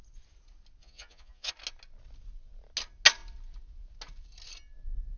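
A ratchet wrench and hammer working loose and knocking out the bolts that hold the steel rock guards on a New Holland 451 sickle bar mower's cutter bar. Sharp metal-on-metal taps and clinks come several times, the loudest about two and a half seconds in, with a short rattle of loose metal near the end. A low rumble runs underneath.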